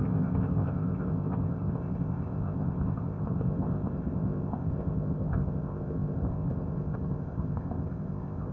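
Low, steady underwater rumble of moving water.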